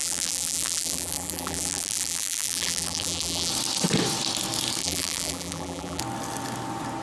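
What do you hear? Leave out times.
Whole orange sizzling in a hot frying pan, the hiss swelling and fading in waves.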